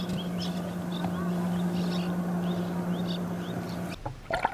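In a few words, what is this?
bird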